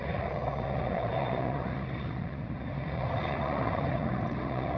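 Helicopter hovering in place with an underslung load, its rotor and engine drone steady throughout, with a constant low hum.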